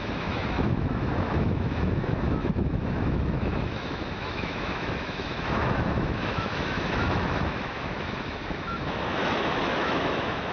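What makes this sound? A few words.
wind noise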